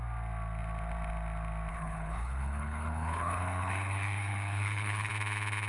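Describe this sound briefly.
Electric motor and propeller of a FunCub RC plane, heard from a camera on board.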